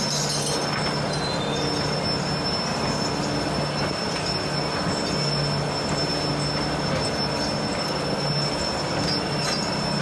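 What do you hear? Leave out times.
Bucket wheel excavator running steadily as it digs: a constant low machine hum under a high, steady squeal of steel, with scattered clanks from the wheel and conveyors.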